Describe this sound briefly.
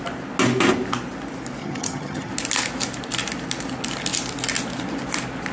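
Paper soap wrappers crinkling and tearing as bars of Lux soap are unwrapped by hand, with scattered sharp crackles. Now and then a louder knock as a bar or wrapper is set down on a steel plate.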